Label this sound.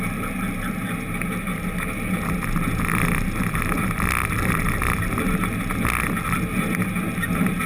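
vehicle engine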